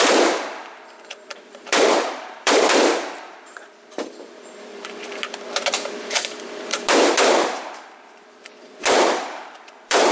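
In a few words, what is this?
rifle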